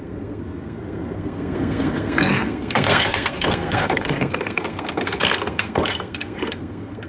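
Water washing against a wooden boat, with a flurry of knocks and clattering building in the middle, loudest about two and a half seconds in.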